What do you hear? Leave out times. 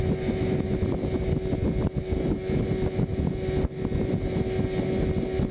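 Outboard motor running loud and steady at a constant cruising speed, pushing a small aluminium skiff; its pitch holds without change.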